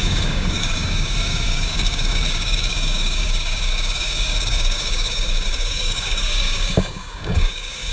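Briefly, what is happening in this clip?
Electric mountainboard ridden fast over a rough dirt track: heavy wind and tyre rumble on the rider's camera, over a steady high whine from the chain-drive motors.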